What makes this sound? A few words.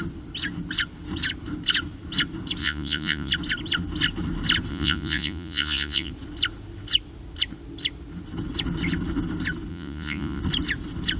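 falcon chick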